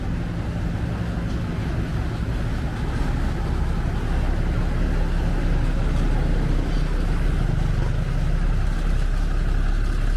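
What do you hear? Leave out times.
A large engine idling nearby.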